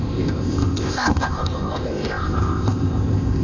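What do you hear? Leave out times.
Steady low drone of a car's engine and tyres, heard from inside the cabin while it drives, with a few light clicks.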